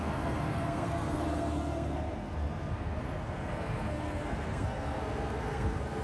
Sound effects > Vehicles
Sun Dec 21 2025 (4)
road, truck, highway